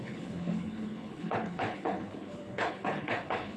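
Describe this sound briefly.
Bijao leaf rustling as a bollo of plantain dough is folded and wrapped by hand.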